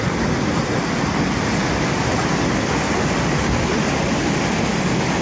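Steady rush of floodwater pouring over a dam spillway and its wooden boards, with the lake running high over the spillway crest.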